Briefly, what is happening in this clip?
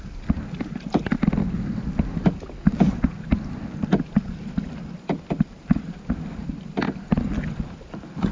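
Kayak paddling on a calm river: water splashing and lapping against the plastic hull, with many small irregular knocks and taps.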